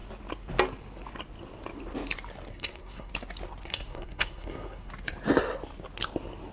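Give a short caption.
Close-miked eating of braised beef bone marrow: steady wet chewing and lip-smacking, with about five louder bursts as marrow is sucked and scooped from the bones.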